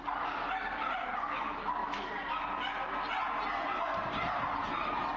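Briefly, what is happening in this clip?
A dog barking again and again, with people's voices underneath.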